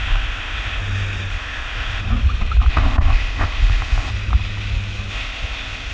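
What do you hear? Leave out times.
Knocks and thumps of divers and their kit clambering over the tube of a rigid inflatable boat.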